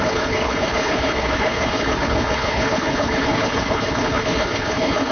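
Small wood lathe running at a steady speed, a constant hum with a few held tones over a hiss, as a paper towel rubs friction polish onto the spinning wood to heat and burnish it.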